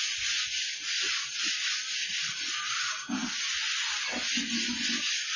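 Blackboard duster wiping chalk off a chalkboard in repeated strokes: a faint, steady scratchy hiss.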